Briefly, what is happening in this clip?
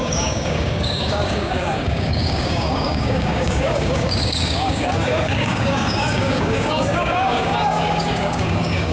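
Trainers squeaking and footfalls thudding on a wooden sports-hall floor as several players run, with shouted calls in the reverberant hall.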